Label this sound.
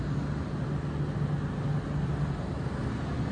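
urban noise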